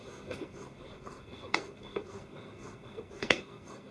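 A few sharp clicks and light taps at uneven intervals, the loudest a close pair near the end.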